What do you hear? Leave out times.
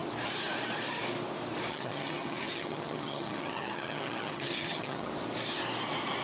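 Remote-control toy car's small electric motor whirring in many short throttle bursts, its pitch rising and falling, with its attached paintbrushes scraping over canvas.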